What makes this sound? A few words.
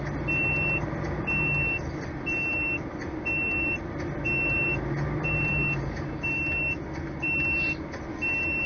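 reversing alarm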